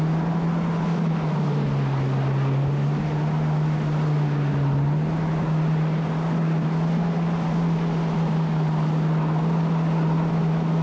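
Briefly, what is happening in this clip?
A motor vehicle's engine running under way with a steady rushing noise.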